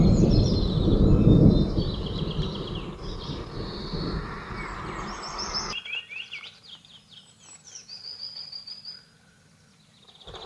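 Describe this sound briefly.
Distant thunder rumbling in low, rolling swells.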